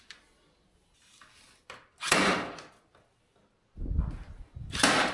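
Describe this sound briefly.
A Milwaukee M12 cordless cable stapler firing insulated cable staples into timber overhead.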